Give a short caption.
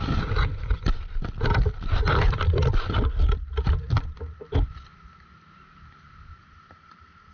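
Water splashing and sloshing close against an action camera's housing at the surface of a shallow stream, with dense knocks and scrapes as hands work a fish in the water right at the lens.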